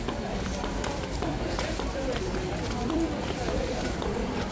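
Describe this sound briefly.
Crowd of visitors talking in many overlapping voices, with scattered footsteps on stone paving.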